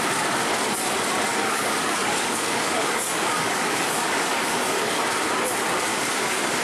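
Passenger train hauled by a diesel locomotive rolling slowly past along a station platform, with a steady running noise and the wheels clicking over rail joints every second or so.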